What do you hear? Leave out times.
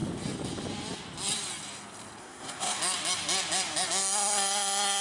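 Small two-stroke petrol engine of a large-scale FG radio-controlled monster truck running and revving, its pitch rising and falling over and over with the throttle.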